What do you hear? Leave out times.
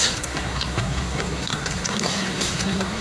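A person eating som tam (spicy papaya salad) with soft rice noodles close to the microphone: steady chewing with many small wet mouth clicks and smacks, and now and then a crunch.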